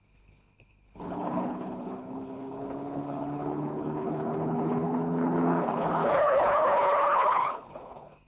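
Car engine running as the car drives up, its note rising slowly, then a loud tyre skid lasting about a second and a half as it brakes to a stop.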